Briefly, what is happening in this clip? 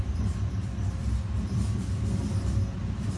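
A train running.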